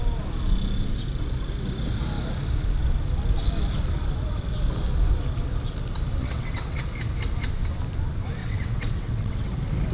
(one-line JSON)
{"title": "介壽澳口公園, Nangan Township - In the Park", "date": "2014-10-15 06:54:00", "description": "Sitting Square Park, Traffic Sound", "latitude": "26.16", "longitude": "119.95", "altitude": "80", "timezone": "Asia/Taipei"}